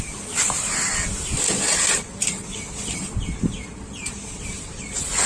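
Crows cawing several times, with a quick run of short high chirps in the middle and a few light clicks.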